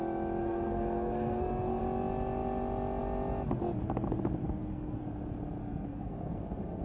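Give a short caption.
Yamaha MT-10's crossplane inline-four engine, through an Akrapovič exhaust, running under way. Its pitch climbs gradually as the revs rise, holds.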